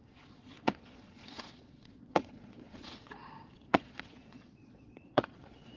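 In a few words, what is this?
digging tool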